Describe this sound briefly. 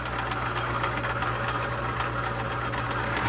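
Atlas 618 bench lathe running under power, a steady motor hum with a fast fine clatter from the drive.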